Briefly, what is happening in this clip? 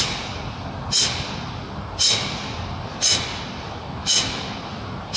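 Yoga breathing exercise.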